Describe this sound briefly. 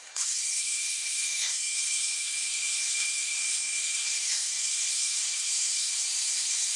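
Hand grinder running at a steady high-pitched whine with a strong hiss, in two long runs that each wind down.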